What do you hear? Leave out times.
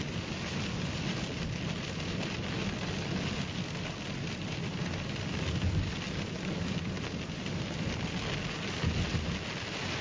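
Heavy rain hitting a moving car's roof and windshield, heard from inside the cabin as a loud, steady hiss over low road noise.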